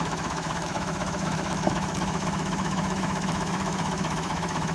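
Massey Ferguson 385 tractor's diesel engine idling steadily, with a single short click about two seconds in.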